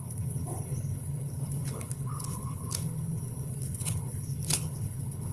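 Three-strand twisted rope being handled as its strands are tucked back for a back splice: faint rubbing with several sharp clicks, the sharpest about four and a half seconds in. A steady low hum and a thin high whine run underneath.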